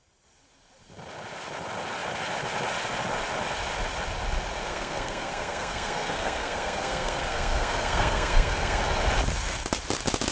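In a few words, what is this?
firework fountain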